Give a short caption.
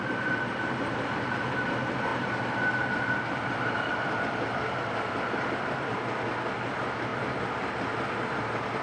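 Tatra T3 tram running, heard from inside the passenger saloon: a steady rumble from the wheels and running gear.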